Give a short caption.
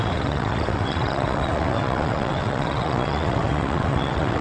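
Diesel locomotive approaching slowly from a distance.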